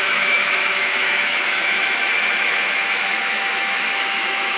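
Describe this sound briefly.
Countertop glass-jar blender running steadily, puréeing cooked brown rice and carrot with water into a thick cream.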